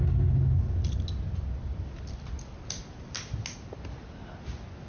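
A low rumble fades out in the first second, then a few sparse, light clicks of laptop keys being pressed.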